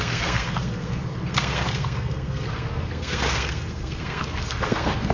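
Small waves lapping and splashing at a rocky shoreline in irregular surges about every second or two, over a steady low rumble.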